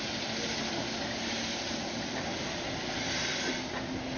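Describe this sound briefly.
Steam locomotive hissing steadily as it lets off steam.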